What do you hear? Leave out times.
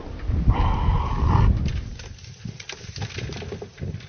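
Geese honking in flight.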